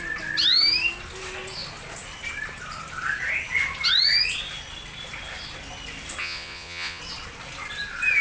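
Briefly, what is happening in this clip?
Domestic canary calling from its cage.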